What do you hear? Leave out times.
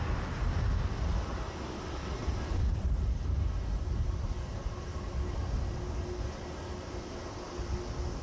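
Strong wind buffeting the microphone with a low, gusting rumble, over the distant jet engines of an Airbus A321 on final approach.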